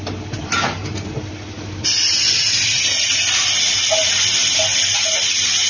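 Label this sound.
compressed air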